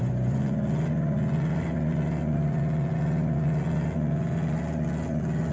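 Small boat-mounted engine driving a rope capstan winch that hauls in the fishing net's line. It revs up in the first second, then runs steady.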